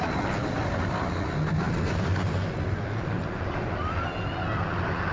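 Empty Incredicoaster roller coaster train on a test run, rolling out along its steel track with a steady rumble that swells about one and a half seconds in.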